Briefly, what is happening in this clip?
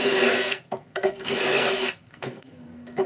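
Yellow DeWalt cordless drill with a pocket-hole bit boring into pine 1x4 boards through a Kreg K4 pocket-hole jig.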